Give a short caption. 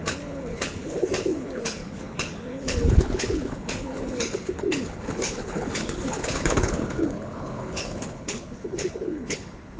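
Several domestic pigeons cooing over one another, with scattered sharp clicks and taps.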